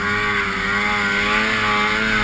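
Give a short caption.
Snowmobile engine running under changing throttle.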